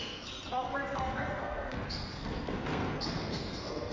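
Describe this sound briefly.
Basketball game sounds in a gymnasium: a basketball bouncing on the hardwood floor amid players' shouts and calls, echoing in the large hall.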